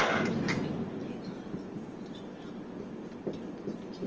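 A single sharp knock just after the start, echoing briefly in the room, followed by a few faint ticks of a marker writing on a whiteboard near the end.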